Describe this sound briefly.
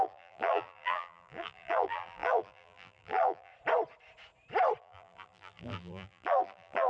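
Kemmer cur / Tennessee mountain cur cross treeing.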